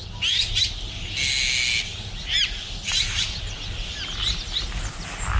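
Wild birds calling on a golf course: repeated short chirps that sweep in pitch, with one buzzy call just before one and a half seconds in, over a steady low rumble.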